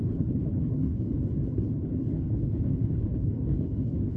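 Cabin noise inside a Boeing 737-900 on descent for landing: a steady low rumble of the engines and airflow, heard from a window seat over the wing.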